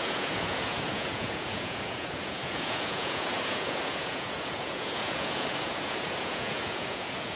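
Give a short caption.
Wind-driven waves breaking and washing onto a rocky lakeshore.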